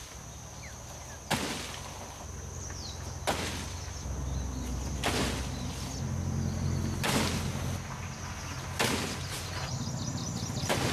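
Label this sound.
spear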